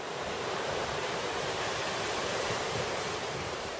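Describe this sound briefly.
Sea surf washing over a rocky shore.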